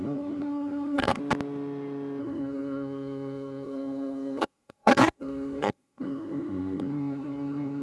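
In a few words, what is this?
RC plane motor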